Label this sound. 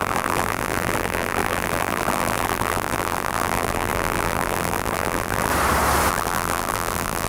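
ambience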